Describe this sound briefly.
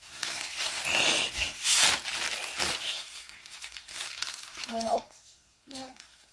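Plastic poly mailer bag crinkling as it is handled and torn open by hand.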